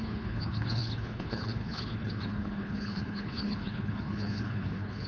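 Outdoor ambience: small birds chirping again and again in short, high calls over a steady low hum.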